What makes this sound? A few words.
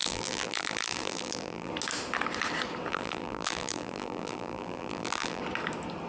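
foil packet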